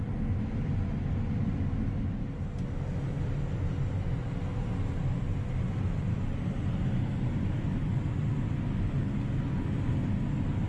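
John Deere combine running steadily while harvesting corn, heard from inside the cab: an even low drone with a faint steady whine over it.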